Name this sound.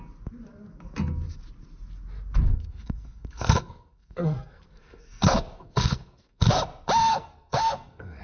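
power drill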